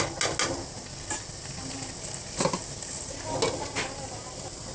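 Duck pieces in spice paste sizzling steadily in a metal pan while being stir-fried to brown in the masala. A metal spatula clacks against the pan three times sharply near the start, and there are two softer metal knocks later.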